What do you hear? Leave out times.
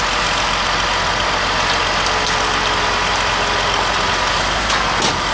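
Heavy wrecker trucks' diesel engines running steadily as their booms lower a concrete truck onto its wheels, with a few short, sharp knocks scattered through.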